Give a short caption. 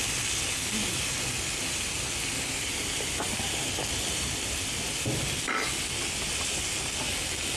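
Beef steaks sizzling on a thick iron griddle plate: a steady high hiss, with a few sharp pops.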